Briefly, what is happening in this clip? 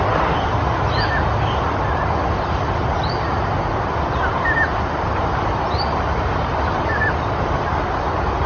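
Outdoor background of scattered short, high bird chirps, each a quick falling note, over a steady low rumble, with a thin, constant high insect drone.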